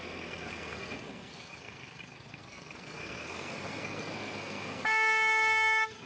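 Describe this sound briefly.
Horn blasts over a steady bed of traffic noise.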